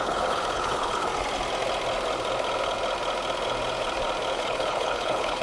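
2013 Jaguar XKR's 5.0-litre supercharged V8 idling steadily, heard from the open engine bay, with the air conditioning switched on at maximum.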